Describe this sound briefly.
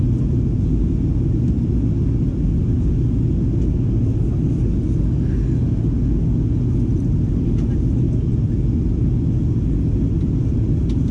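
Cabin noise inside a Boeing 737-800 in flight: a steady low rumble from the engines and the air rushing past the fuselage.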